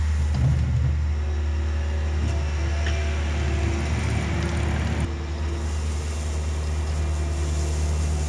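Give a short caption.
Compact diesel work-machine engine running steadily, with a few short knocks and clunks over it.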